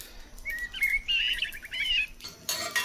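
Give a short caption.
Rice-flour batter sizzling in a hot cast-iron chitoi pitha pan.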